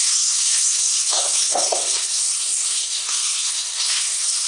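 Green gram cutlets shallow-frying in rice bran oil in a steel pan: a steady oil sizzle, with a few brief knocks of the wooden spatula turning a cutlet about one and a half to two seconds in.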